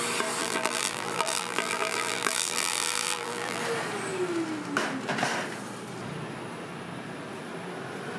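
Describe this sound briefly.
Rapid clicking, tapping and scraping of metal tools on a red bean cake griddle, with a steady hum underneath.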